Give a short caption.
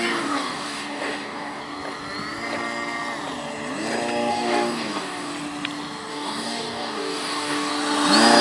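Electric motor of a radio-controlled car whining as it is driven, its pitch rising and falling in arcs as it speeds up, slows and passes.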